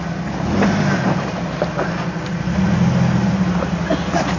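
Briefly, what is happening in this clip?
Jeep Wrangler engine running steadily at low revs while crawling a rocky trail.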